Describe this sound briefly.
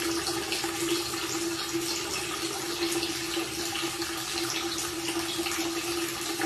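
Thin stream of tap water pouring from a wall-mounted spout into a ceramic washbasin and running away through the open drain: a steady splashing hiss.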